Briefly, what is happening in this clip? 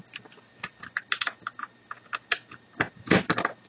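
Size 00 Phillips screwdriver turning a tiny tight screw out of the webcam's plastic housing: a run of small, irregular clicks.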